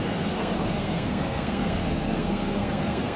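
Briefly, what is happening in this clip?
Steady, loud ramp noise beside a parked American Airlines Boeing 737-800 jet airliner: an even rush with a thin high whine over it that does not change.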